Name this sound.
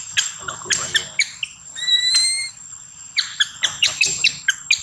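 baby monkey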